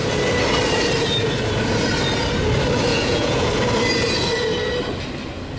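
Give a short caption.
Freight train cars rolling past with rail clatter and a steady, wavering wheel squeal.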